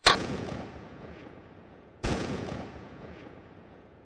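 A rifle shot fired from the tree stand, a sharp loud crack whose echo rolls away through the woods over about a second. A second, quieter bang follows about two seconds later and also fades slowly.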